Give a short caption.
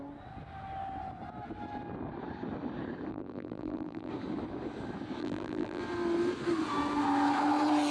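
BMW E30 and E36 hillclimb race cars' engines revving hard through corners, the pitch climbing and dropping again and again with throttle and gear changes, with some tyre squeal. Several separate passes are cut together, with abrupt breaks between them.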